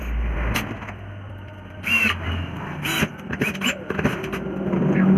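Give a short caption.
Cordless drill driving screws into the wooden battens of a shipping crate.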